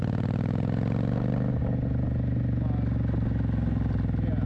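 Motorcycle engine running at a steady speed while riding, its pitch holding nearly level.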